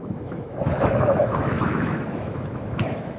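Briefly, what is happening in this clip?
Wind noise from the airflow of a paraglider in flight buffeting the camera microphone.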